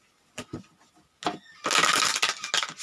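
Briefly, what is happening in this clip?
A deck of fairy oracle cards being shuffled by hand. A few light taps and clicks come first.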